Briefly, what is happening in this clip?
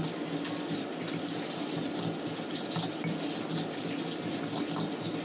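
Stone pestle grinding red chillies and shallots in a flat granite mortar: a faint, steady scraping and crushing, with a few light knocks of stone on stone, over a low steady hum.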